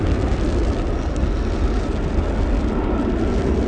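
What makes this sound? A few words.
jet engine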